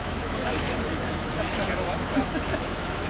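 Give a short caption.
A tractor engine idling steadily with a low hum, with people talking quietly in the background.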